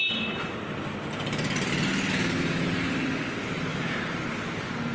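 A motor running in the background, a steady low hum that grows louder about one and a half seconds in and then eases off. A brief high-pitched squeal comes at the very start.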